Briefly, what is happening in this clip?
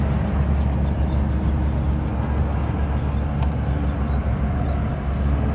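Distant diesel-hauled passenger train running past with a steady low rumble.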